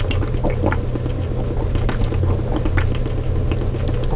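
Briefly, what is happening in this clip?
A man drinking water from a plastic bottle in one long go: faint, steady gulping and swallowing with many small clicks, over a steady low hum.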